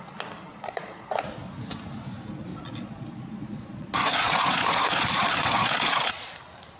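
A few light clicks and a bag crinkling. Then, about four seconds in, a hand-cranked coffee grinder crunching beans for about two seconds, the loudest sound, before it trails off.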